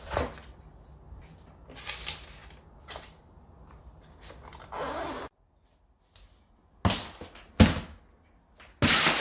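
Small hard-shell Starbucks Summer Ready Bag case being handled: soft knocks and rustling as a notebook is put inside and the case is closed. After a short gap come two sharp, loud knocks as the case is struck and tips over, then a longer scraping sound as it slides on the wooden floor.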